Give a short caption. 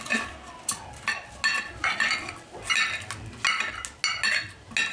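Metal knife and fork clinking and scraping on a plate as food is cut and picked up.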